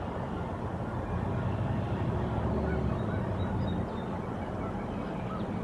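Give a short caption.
Canada goose honking over steady outdoor background noise.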